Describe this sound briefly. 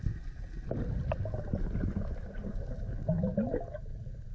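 Underwater sound of a spearfishing dive picked up by a GoPro.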